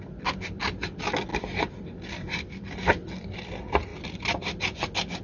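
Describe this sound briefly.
A printed paper sheet being handled and bent by hand, giving faint, irregular rustles and crackles with a few sharper crinkles.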